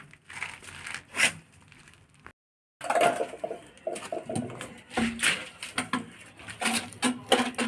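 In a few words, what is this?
rubble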